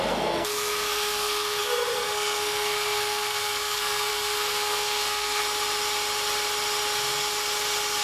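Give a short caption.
Mafell FM 1000 router spindle on a DIY CNC mill spinning at high speed while an end mill cuts aluminium plate: a steady high whine over the hiss of cutting.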